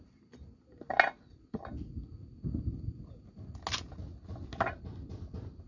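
A knife cutting through a green-skinned pumpkin, with a sharp cut about a second in. Then a low rustling of hands as the pumpkin is pried open, splitting with a sharp crack about three and a half seconds in and another a second later.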